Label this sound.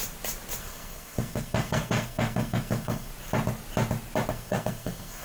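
fingers tapping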